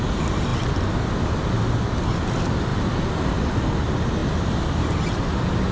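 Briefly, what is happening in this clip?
Steady rush of water pouring over a dam spillway into the river below.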